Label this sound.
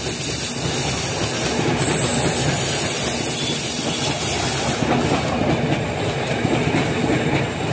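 passing train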